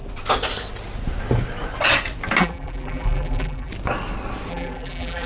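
A few light metallic clinks and taps from small tools being handled on the workbench: one about half a second in with a brief high ring, then two more a little after one and a half seconds in.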